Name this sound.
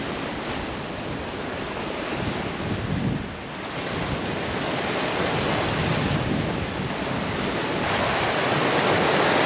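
ocean waves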